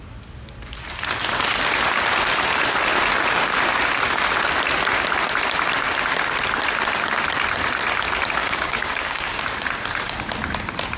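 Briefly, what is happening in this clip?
Audience applauding.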